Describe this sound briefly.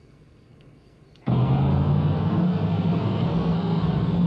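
Engine of a red open-top car running loudly, its note rising and falling as it drives.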